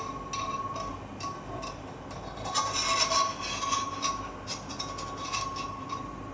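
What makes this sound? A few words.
metal tube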